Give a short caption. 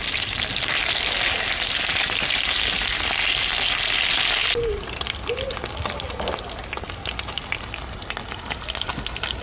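Sausages sizzling in a frying pan over a small wood-burning bush box stove, a steady hiss with scattered pops.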